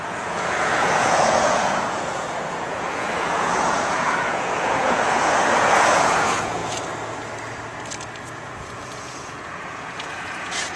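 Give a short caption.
Vehicles passing by, their noise swelling and fading several times.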